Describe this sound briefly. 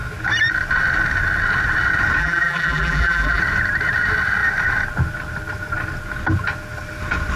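Sailing yacht under way: water rushing along the hull and wind on the microphone, with a steady high whistle throughout.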